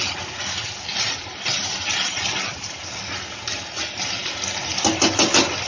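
Wooden spatula stirring a bubbling chicken stew in a nonstick pan, a wet sloshing and scraping, then four quick sharp taps about four and a half seconds in.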